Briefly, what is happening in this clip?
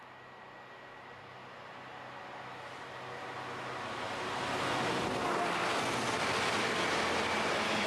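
A train of yellow wagons passing below and running away.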